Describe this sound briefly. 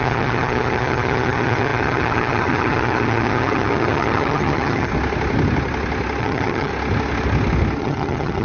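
Yamaha MD750 six-cylinder marine diesel engine running steadily on a test stand.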